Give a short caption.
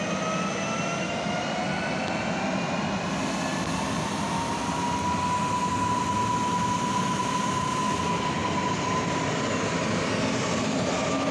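ED78 electric multiple unit pulling away through the station.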